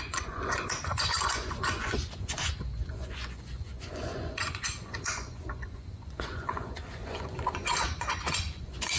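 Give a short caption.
Steel-backed race brake pads and their retaining pins being fitted into a Wilwood brake caliper by hand: scattered light metal clinks and taps, with short rubbing scrapes between them.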